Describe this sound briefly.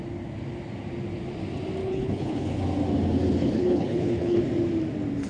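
Road traffic on a busy street: a steady low rumble of engines and tyres, with one vehicle getting louder and passing by late on, its engine note dropping in pitch as it goes.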